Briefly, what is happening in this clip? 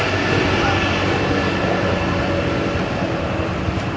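A motor engine's low, steady hum over outdoor background noise.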